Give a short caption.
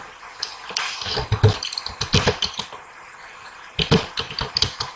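Typing on a computer keyboard.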